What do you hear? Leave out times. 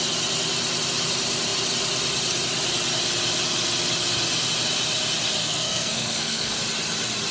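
A 2005 Cadillac DeVille's 4.6-litre Northstar V8 idling, heard at the open engine bay.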